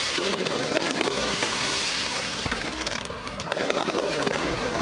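Aerial fireworks bursting overhead, with a dense, continuous crackling from the falling stars.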